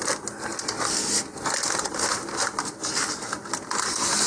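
Clear plastic packaging bag crinkling and rustling as it is opened and handled, with irregular crackles throughout.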